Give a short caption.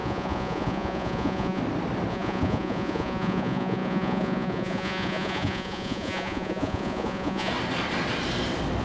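Steady workshop background rumble.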